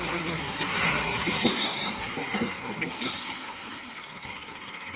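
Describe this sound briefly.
Massey Ferguson 385 tractor's four-cylinder diesel engine running steadily under load as its hydraulics tip the brick-laden trolley.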